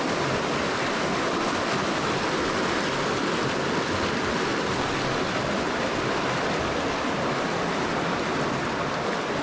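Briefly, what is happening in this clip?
Steady rush of a shallow river flowing among boulders, heard close to the water.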